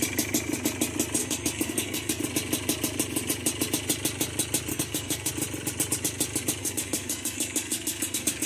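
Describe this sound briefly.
2001 Yamaha Blaster's single-cylinder two-stroke engine running just after a rebuild.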